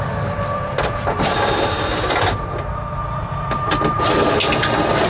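A cordless power driver whirring in two bursts of about a second each, spinning out the 10 mm bolts that hold a truck's headlight assembly, over a steady high hum.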